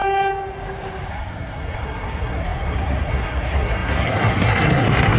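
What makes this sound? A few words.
diesel locomotive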